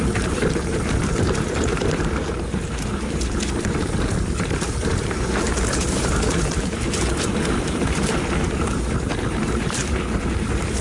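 Rocky Mountain Altitude full-suspension mountain bike descending a dirt trail: a steady rumble of wind on the camera microphone with frequent sharp clicks and rattles from the bike over the rough ground.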